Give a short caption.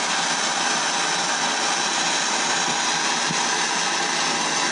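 Gas soldering torch hissing steadily as its flame heats a buckle, drawing hard silver solder along the joint to follow the heat.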